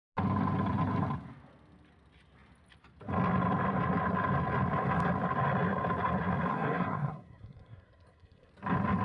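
Top-loading washing machine's wash motor driving the pulsator through its belt and gearbox, running as a steady hum with a whine. It switches on and off three times, a short burst, then a longer one of about four seconds, then another from about eight and a half seconds in, the start-stop pattern of the wash agitation.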